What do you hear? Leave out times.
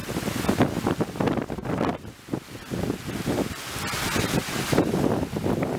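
Strong storm wind gusting across the camera microphone.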